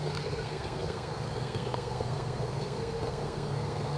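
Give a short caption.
Steady trilling of field insects such as crickets.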